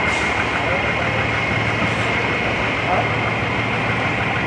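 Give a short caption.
A fire truck's engine idling steadily, a low hum with a thin, steady high whine over it.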